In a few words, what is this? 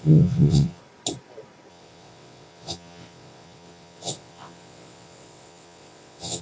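computer mouse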